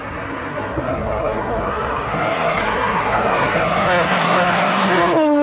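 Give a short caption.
Sports car engines at full throttle in a run of separate clips. First a car accelerates hard through the gears.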